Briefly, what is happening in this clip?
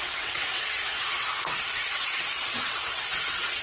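Chicken pieces sizzling as they fry in hot oil in a pot, stirred and turned over with a wooden spatula.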